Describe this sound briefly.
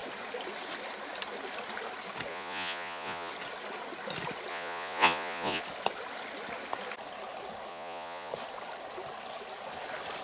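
A stream trickles steadily over rocks.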